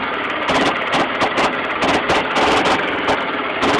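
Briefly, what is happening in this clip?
Engine of a 1959 Hanomag C112 (D611 engine) running at its first start after 34 years standing.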